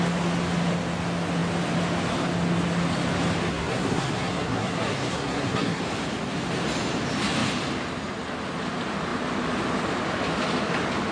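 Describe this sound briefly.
Kinki Sharyo Type 7 light-rail car pulling out of an underground subway station and running off into the tunnel.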